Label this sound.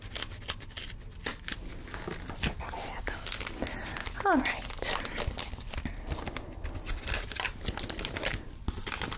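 paper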